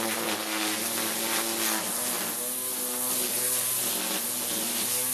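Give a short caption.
Greenworks 40V cordless electric string trimmer running and cutting tall grass: a steady motor whine over the hiss of the spinning line, its pitch wavering slightly.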